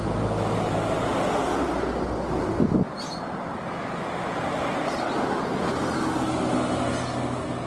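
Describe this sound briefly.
Road traffic dominated by heavy diesel trucks passing, their engines running with a steady low drone.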